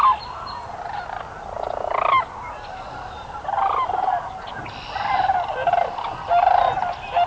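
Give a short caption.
Sandhill cranes calling.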